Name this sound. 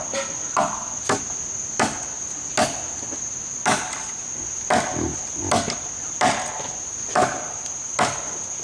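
machete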